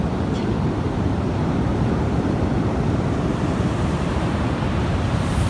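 Ocean surf washing onto a sandy beach: a steady, even rush of breaking waves.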